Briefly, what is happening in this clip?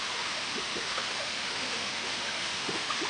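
Steady hiss of running water.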